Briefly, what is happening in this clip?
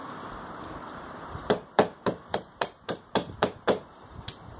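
MSK-1 survival knife chopping into an upright piece of wood: a couple of single chops.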